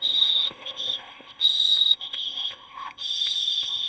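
Shrill sports whistle blown in a series of short blasts, each about half a second, then a longer blast with several tones sounding together near the end. Shouting voices lie underneath.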